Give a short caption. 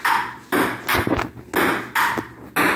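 Table tennis rally.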